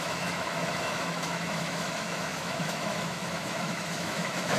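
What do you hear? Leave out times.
Kubota DC70 Plus combine harvester's diesel engine and threshing machinery running steadily under load while cutting and threshing corn, a drone with higher level tones on top. It slowly gets fainter.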